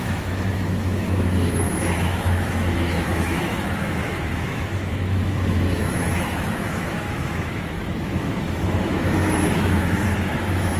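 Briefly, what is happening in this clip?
GWR Hitachi Intercity Express Train running on its underfloor diesel engines as it pulls in and stands at the platform.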